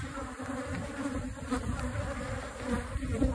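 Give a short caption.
A large number of honeybees from an opened wild colony buzzing in a steady, dense hum while their comb is being cut out, with a few light knocks.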